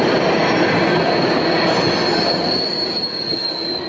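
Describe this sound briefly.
Empty coal hopper cars of a freight train rolling past on curved track, steel wheels rumbling and clicking on the rails.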